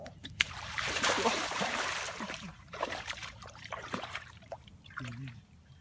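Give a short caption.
Shallow, muddy paddy water splashing and sloshing as a bamboo plunge basket is worked into the mud and a hand gropes inside it for trapped fish.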